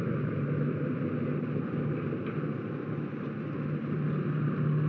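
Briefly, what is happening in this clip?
Propeller aircraft engines running steadily, with a low hum and a few rises and falls in level.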